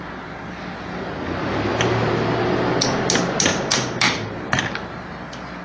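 Small hammer giving about six light taps to a blade wedged in the seam of a pedestal fan's motor casing, driving the two halves of the casing apart. The taps come about three a second and follow a stretch of handling noise.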